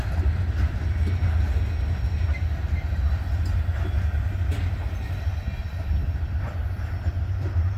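Coal hopper cars of a long freight train rolling past: a steady low rumble of steel wheels on the rails, with a few faint clicks.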